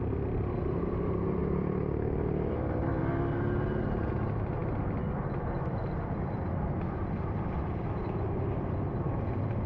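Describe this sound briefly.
Trail motorcycle engine running under way, its pitch rising and falling repeatedly with the throttle.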